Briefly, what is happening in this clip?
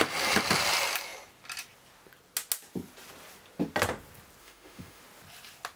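Metal handling sounds from taking the oil pickup out of a Yamaha XT600 aluminium crankcase half.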